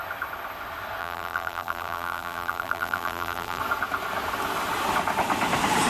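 Tobu 350 series electric train approaching and passing close by, its wheels clattering in quick groups of clicks over the rail joints. It grows steadily louder as the cars draw level near the end.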